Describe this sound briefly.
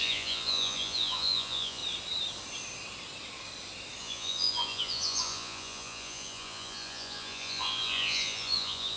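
A flock of small birds chirping and chattering together, with many short, quick calls overlapping in busy bursts separated by brief lulls.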